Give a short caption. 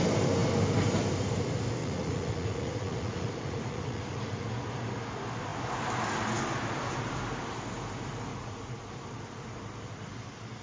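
A vehicle passing by.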